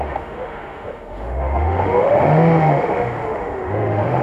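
Lada Niva's engine revved hard twice, its pitch rising and then falling each time, as the car sits stuck in deep mud with its wheels spinning and throwing mud.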